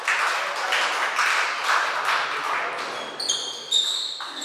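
Spectators in a sports hall clapping and calling out after a table tennis point, a dense patter of hand claps that thins out after about three seconds. A few short high squeaks of sports shoes on the court floor come near the end.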